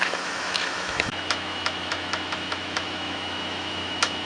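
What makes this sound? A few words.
ticking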